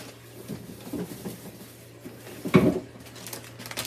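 Groceries being handled and put away: a sharp click at the start, faint knocks and rustles, and a louder short bump nearly three seconds in, over a steady low hum.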